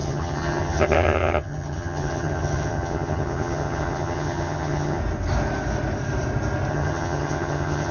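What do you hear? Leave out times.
Steady drone of a semi truck's engine and tyres on a snow-packed road, heard from inside the cab.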